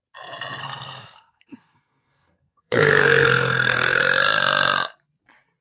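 A man burping as hard as he can: a short, quieter burp about half a second in, then a long, loud burp of about two seconds that cuts off sharply.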